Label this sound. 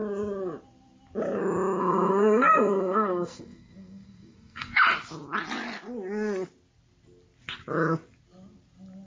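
dog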